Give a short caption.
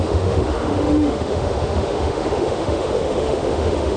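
Ocean surf washing steadily onto the beach, with wind gusting on the microphone.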